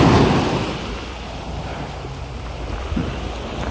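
Small waves washing on a calm sea shore, with wind. A louder swell of wash at the start fades within about a second to a steady, quieter hiss.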